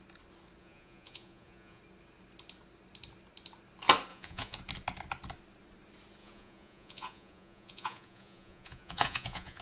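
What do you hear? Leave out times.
Computer keyboard typing, quiet, in several short runs of key clicks with brief pauses between them, as words are typed into form fields.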